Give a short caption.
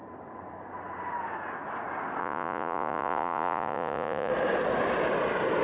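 Twin-engine jet airliner's engines going by at close range: a loud rushing roar with a faint whine.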